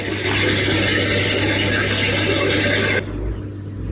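Dishwasher running, a steady wash of water spraying inside it that cuts off suddenly about three seconds in.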